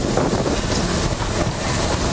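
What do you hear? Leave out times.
Dodgem car running across the plated metal arena floor: a steady, loud rolling rumble, with a few faint sharp clicks scattered through it.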